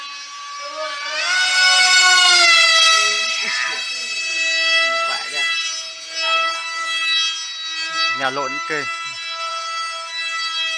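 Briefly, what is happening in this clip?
Mini remote-control model plane's electric motor and propeller giving a steady high whine.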